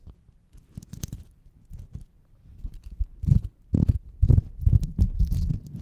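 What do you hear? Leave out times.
Fingers scratching and flicking the sequins of a sequin-covered ball held against the microphone: irregular crackly clicks and scratches. It gets louder and heavier.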